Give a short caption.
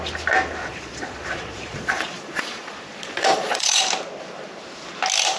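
A new spin-on oil filter being fitted to a Kubota BX1870 tractor engine with hand tools: a few scattered clicks and knocks.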